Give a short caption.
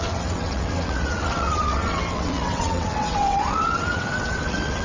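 An emergency-vehicle siren wailing.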